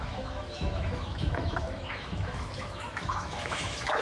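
Water splashing and sloshing in a concrete wash basin, with scattered small clicks and clatters that grow busier near the end.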